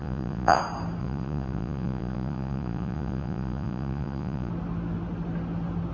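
A bowl set down hard on the hard floor about half a second in: one sharp clink that rings briefly. A steady low hum runs underneath.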